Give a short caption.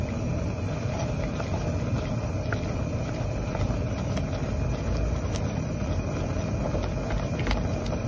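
Silicone spatula stirring a thickening cornstarch-and-milk cream in a saucepan on a gas stove, over a steady low hiss.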